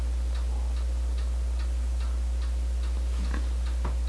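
A low, steady hum with faint, evenly spaced soft ticks over it, about two to three a second.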